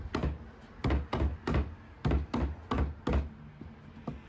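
About a dozen sharp knocks in small quick groups: a cut half-inch plywood seat piece being tapped up into a wooden chair's seat frame until it sits tight and flush.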